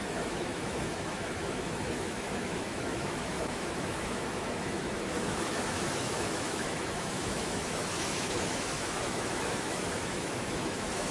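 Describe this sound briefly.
Steady rushing noise of the running screen printing line's machinery.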